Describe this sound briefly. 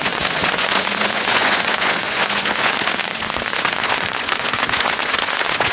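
Freezing rain falling close to the microphone on an umbrella, a steady dense hiss. Under it, an Acura MDX's V6 engine revs up and falls back again and again as the SUV spins donuts on snow.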